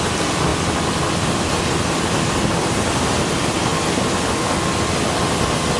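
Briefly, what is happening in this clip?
Small open motorboat running steadily across open water: a constant engine drone under rushing wind and water noise.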